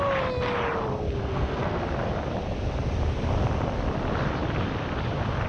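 Steady wind buffeting the camera's microphone while it is airborne under a parasail. Near the start, a single drawn-out tone falls slowly in pitch over about two seconds.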